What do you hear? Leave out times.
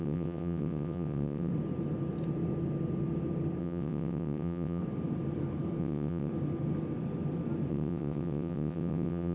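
Airbus A320 cabin noise in the climb, heard from a seat over the wing.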